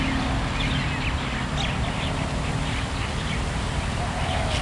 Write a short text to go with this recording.
Birds singing, Forest and Wind, Zoom H2n MS+XY